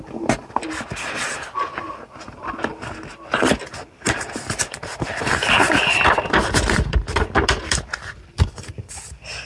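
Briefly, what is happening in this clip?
Paper rustling and scraping as a greeting card and its envelope are handled, with scattered light taps and clicks.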